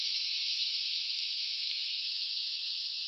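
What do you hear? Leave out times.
Chicken feet frying in soy sauce in a wok, a steady sizzle that eases off slowly.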